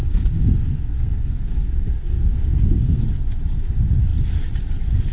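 Wind buffeting the microphone: a heavy, low rumble that swells and fades unevenly.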